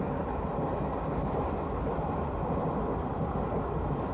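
Indian Railways passenger train running along the track, heard from aboard the moving coach: a steady rumble of the wheels on the rails.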